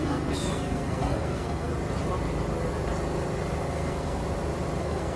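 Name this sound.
subway train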